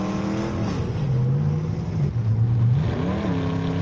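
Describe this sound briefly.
Demolition derby car engines revving hard up and down again and again, over a constant din of engine and tyre noise.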